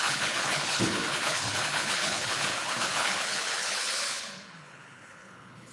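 A starter spins over a pulling-truck engine that has its spark plugs out, and air hisses loudly out of the open plug holes. There is a knock about a second in, and the hiss stops abruptly after about four and a half seconds.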